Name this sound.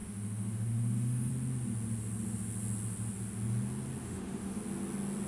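engine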